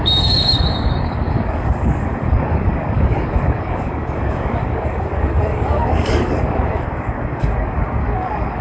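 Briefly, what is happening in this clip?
Outdoor sideline ambience of a soccer match: a steady low rumble under faint distant voices.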